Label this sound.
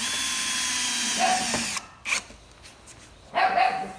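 cordless drill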